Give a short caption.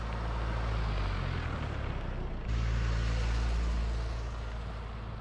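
Off-road 4x4 driving along a gravel track.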